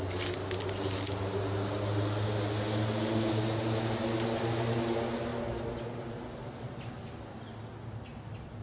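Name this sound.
engine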